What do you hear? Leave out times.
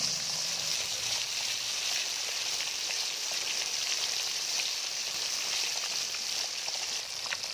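A masala-coated whole fish deep-frying in hot oil in an aluminium pan, just lowered into the well-heated oil.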